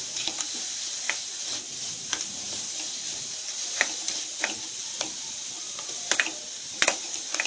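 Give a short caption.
Chopped vegetables sizzling in hot oil in a non-stick pan while a plastic spatula stirs them, with irregular scrapes and taps of the spatula against the pan over a steady sizzle.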